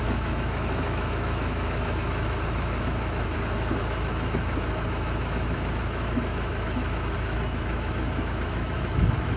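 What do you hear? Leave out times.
John Deere 450 crawler dozer's engine running steadily under load as the dozer reverses, winding new cable onto its 3325 winch.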